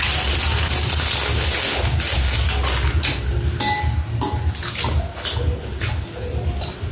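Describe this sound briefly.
Close-up eating sounds: leaf wrappers rustling and tearing as they are peeled off nem chua (fermented pork rolls), with many short clicks and taps of chopsticks on bowls and chewing.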